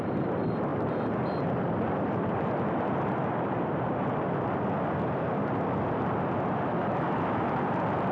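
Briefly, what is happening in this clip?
Steady rush of wind buffeting the microphone, with engine and road noise from a moving two-wheeler under it.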